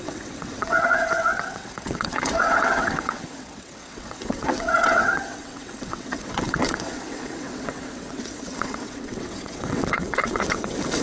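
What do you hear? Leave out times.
Mountain bike descending a dirt downhill trail: tyres running over dirt and debris with the bike's frame and chain rattling over bumps.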